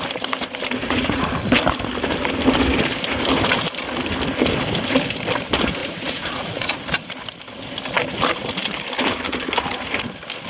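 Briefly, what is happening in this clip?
Mountain bike riding over rocky dirt singletrack: tyres crunching over gravel and loose stones, with constant rattling and knocking from the bike as it jolts over the rocks.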